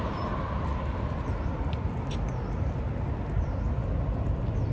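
Steady street traffic noise with low rumble, as of wind on the microphone, and a few faint mouth clicks from chewing gum while a black gum bubble is blown.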